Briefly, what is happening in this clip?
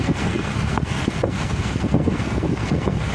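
Pickup truck being driven, heard from inside the cab: steady engine and road noise.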